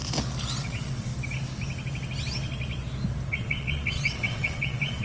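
A bird's rapid trill of high, evenly spaced chirps, twice: a short run about one and a half seconds in, then a longer one from about three and a half seconds on, over a steady low hum.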